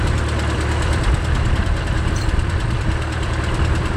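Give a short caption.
John Deere 310SE backhoe's diesel engine idling steadily, an even low hum with no revving.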